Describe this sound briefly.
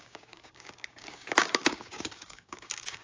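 Trading-card hanger box being torn open and the plastic wrapper around the card stack crinkled by hand.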